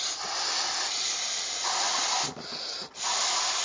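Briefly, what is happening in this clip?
Several people blowing hard into latex balloons by mouth.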